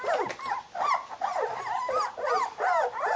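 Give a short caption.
A litter of 13-day-old flat-coated retriever puppies squealing and whining together, many short, high, rising-and-falling cries overlapping.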